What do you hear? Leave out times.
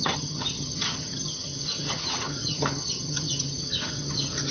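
Scattered soft taps and knocks as hands knead rice dough on a metal tray. Under them run a faint steady high hiss and a low hum.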